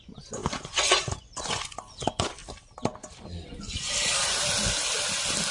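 Light clicks and rustles from hands working marinated chicken pieces in a steel bowl. About three and a half seconds in, a piece is laid into hot oil in a cast-iron pan and the oil starts sizzling, a steady hiss.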